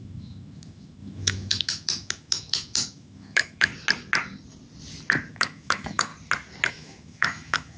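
A long run of sharp clicks, about three or four half a second in four short groups, starting about a second in: a person making clicking sounds for a baby.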